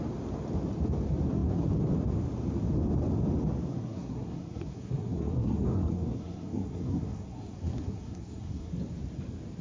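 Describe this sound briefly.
Thunder: a faint low rumble grows.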